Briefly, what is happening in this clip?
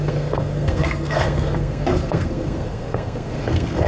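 Kitchen knife cutting raw meat on a wooden cutting board: irregular knocks and taps of the blade against the board.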